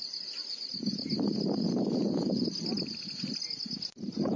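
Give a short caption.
Field insects trilling steadily at a high pitch, under a low rushing noise of wind on the microphone that swells and fades in gusts.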